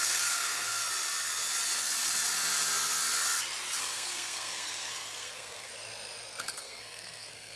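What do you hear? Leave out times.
Electric angle grinder with a cut-off disc cutting through rusted steel nuts and bolts on a lawn mower's wheel bracket, in three long spells of loud grinding with the motor running free between cuts.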